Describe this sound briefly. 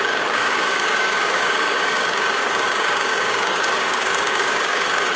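Film projector running, a steady mechanical clatter with a constant high whine.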